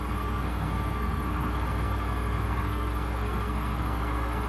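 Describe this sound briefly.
An engine idling steadily, a low, even drone.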